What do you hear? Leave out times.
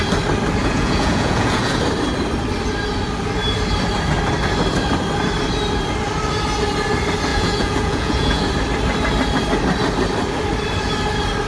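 A CSX coal train passing at speed.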